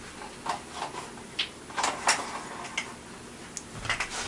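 A few faint, light clicks and ticks, irregularly spaced, over quiet room tone.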